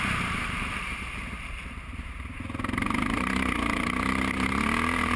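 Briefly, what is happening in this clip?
Honda XR650R dirt bike's single-cylinder four-stroke engine under way on a gravel road, the revs rising and falling as the throttle is rolled on and off, with three brief easings of the throttle before it pulls again.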